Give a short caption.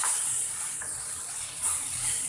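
Ash gourd bhaji sizzling in a frying pan.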